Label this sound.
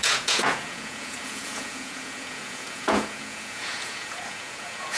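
desk handling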